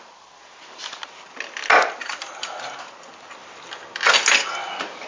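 A Porsche 944 Turbo fuel rail and its injectors being pried out of the engine: one sharp snap about two seconds in, then a rougher clattering noise about four seconds in, with small clicks between.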